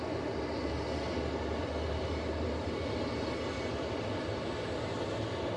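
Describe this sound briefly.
Airbus A319 jet engines running steadily at idle: a continuous loud roar with a steady high whine on top.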